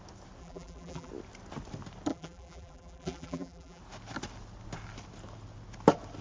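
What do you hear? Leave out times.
Black Forest horse walking under a rider, hooves clip-clopping on gravel arena footing.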